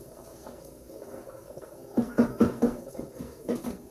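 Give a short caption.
Cookware clatter.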